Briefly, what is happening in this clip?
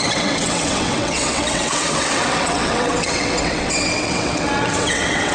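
Busy indoor badminton hall during play: many short, high squeaks of court shoes on the floor and sharp hits of shuttlecocks, over a steady background of voices and a low hum in a large reverberant hall.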